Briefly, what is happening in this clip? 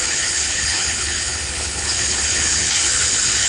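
Steady industrial din of a metal-fabrication workshop: a continuous high whine and hiss of machinery over a low hum, swelling and easing a little.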